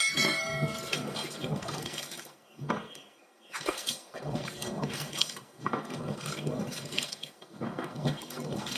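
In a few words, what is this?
water splashing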